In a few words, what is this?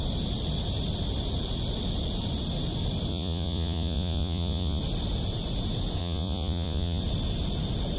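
insects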